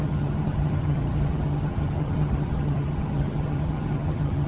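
Steady low hum with a light hiss underneath, unchanging throughout: recording background noise with no distinct events.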